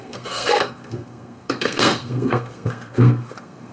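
A plastic drive tray is pulled out of the Synology DS220+'s drive bay and handled: a soft rustle, then a sharp plastic click about two seconds in, followed by a few lighter knocks.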